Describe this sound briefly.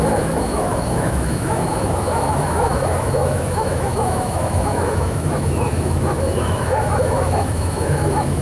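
Ambient soundscape: a steady low hum under a faint, evenly pulsing high chirping like insects.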